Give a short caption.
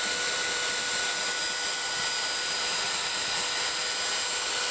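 Handheld hot-air blower running steadily on heat, a constant rush of air with a steady motor whine, as it heats heat-transfer vinyl onto a metal tumbler.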